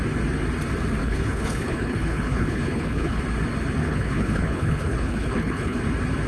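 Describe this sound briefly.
Steady low hum and rush inside a parked car's cabin, with a few faint ticks.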